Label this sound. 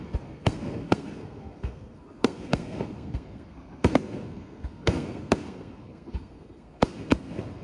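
fireworks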